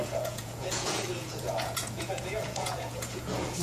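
Small dogs eating kibble and egg from stainless steel bowls: irregular crunching and small clicks of food and teeth against the metal.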